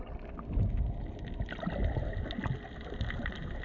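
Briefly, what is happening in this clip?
Muffled underwater sound picked up through an action camera's waterproof housing.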